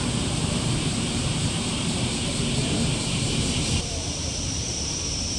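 Cicadas droning in a steady, high-pitched chorus. About three and a half seconds in, the sound narrows to a single steadier, piercing whine.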